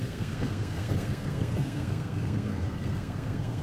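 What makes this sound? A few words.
car horn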